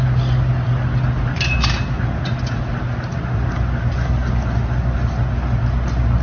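Steady low mechanical hum, like a motor or engine running. About one and a half seconds in comes a brief cluster of metallic clinks.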